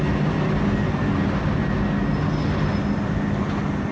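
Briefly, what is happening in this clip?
Southern Class 377 Electrostar electric multiple unit running on the tracks some way off: a steady low hum with a faint thin whine above it.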